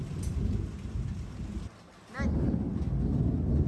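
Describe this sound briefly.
Thunder rumbling in two long rolls.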